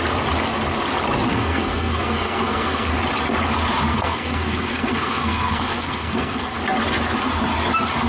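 Chicken, tomato and potato masala cooking in a pot: a steady sizzling and bubbling, with a few sharp clicks now and then.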